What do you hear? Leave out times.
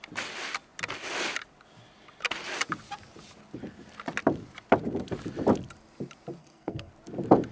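Push broom brushing roofing tar over a trailer roof.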